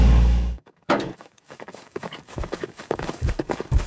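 A bus engine's low rumble cuts off sharply under a second in. After a short gap, a horse's hooves start clopping, faint at first and louder near the end.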